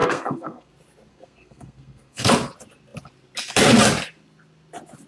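Sealing tape being torn off a cardboard shipping box as it is opened: three short tearing noises, near the start, about two and a half seconds in and about four seconds in.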